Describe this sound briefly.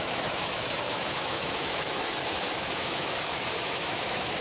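Fountain's tall central jet and ring of angled jets splashing into the basin: a steady rush of falling water.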